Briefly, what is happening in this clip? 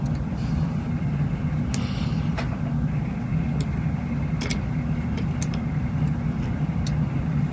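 A steady low hum, with a few faint small clicks of metal tweezers handling the drone's small parts and connectors.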